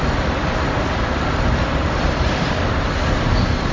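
Steady, deep running noise of a moving passenger train, heard from inside the passenger car.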